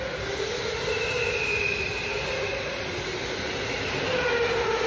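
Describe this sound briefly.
Electric go-karts running on an indoor track, their motors whining steadily over a noisy hall background. The whine pitch glides down and up with the karts' speed.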